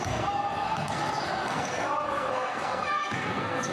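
Basketball game play in a gymnasium: the ball bouncing and sneakers giving short squeaks on the hardwood floor, with players' and onlookers' voices echoing in the hall.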